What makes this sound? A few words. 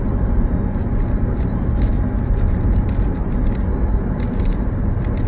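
car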